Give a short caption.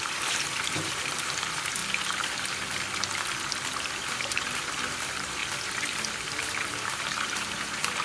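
Raw chicken pieces frying in hot oil in a nonstick frying pan: a steady crackling sizzle made of many tiny pops.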